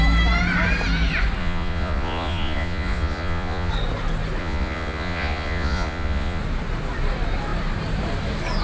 四四南村, 信義區, Taipei City - in the Park
4 November 2012, 15:06